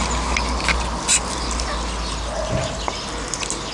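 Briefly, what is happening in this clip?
Monk parakeets giving a scattering of short, harsh squawks and chirps.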